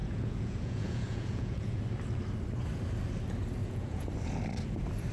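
Steady low hum of room noise, with a few light footsteps on a hard floor near the end.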